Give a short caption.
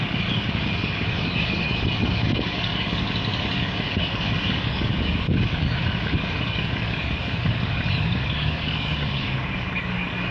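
ALCo RSD39 diesel locomotive pulling a train away, its engine rumbling steadily and slowly fading as it recedes.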